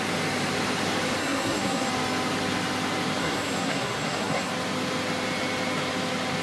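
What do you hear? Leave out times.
Diesel engines of asphalt paving machines, a Vögele paver and material feeder, running steadily as a constant hum with several steady tones.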